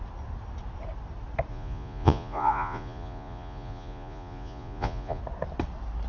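Foam-padded weapons smacking against shields and bodies in a foam-fighting melee: scattered sharp hits, the loudest a little past one and a half seconds in, followed by a brief shout. A quick run of hits comes in the last second and a half.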